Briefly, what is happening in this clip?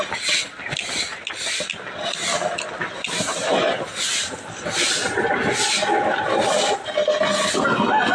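Grain being raked and swept across a concrete drying floor: dry, gritty scraping.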